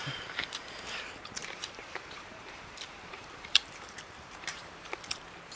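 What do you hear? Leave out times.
Someone eating goat meat curry with rice: close chewing and crunching, with irregular sharp clicks throughout.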